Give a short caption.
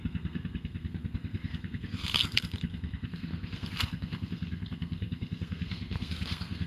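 Belarus 510 tractor's diesel engine idling with an even, rapid beat.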